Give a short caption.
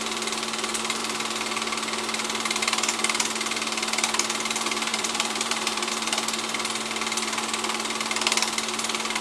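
Film projector running, a steady, rapid mechanical clatter over a constant hum.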